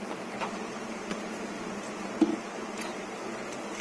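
Chopped onions and sweet corn sizzling in hot oil in a kadai, with scattered small pops and crackles and one louder knock about two seconds in. A metal ladle begins stirring the mix near the end.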